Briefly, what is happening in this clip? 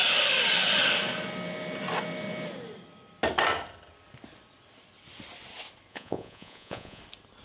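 DeWalt sliding mitre saw whining up to speed.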